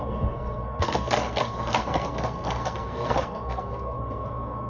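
Plastic chip bag crinkling as it is torn open and handled, a run of irregular crackles starting about a second in and lasting a couple of seconds.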